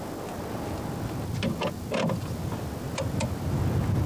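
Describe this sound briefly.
Scattered sharp clicks and knocks of a plug and switch being worked by hand at a wall-mounted connection panel, over a faint low rumble.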